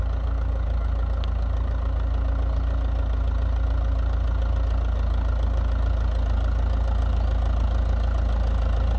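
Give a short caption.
Massey Ferguson 165 tractor's four-cylinder engine running steadily under load while pulling a reversible plough through the soil.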